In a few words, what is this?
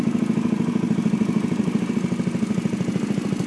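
motorcycle engine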